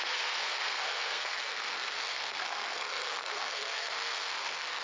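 Fireworks crackling: a dense, continuous crackle from rising comets with crackling tails, with a few sharper pops.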